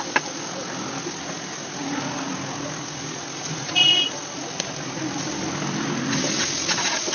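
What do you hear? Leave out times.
A spatula stirring and scraping a thick mash around a pan as it sizzles while frying. The scraping comes in bouts over a steady hiss of frying.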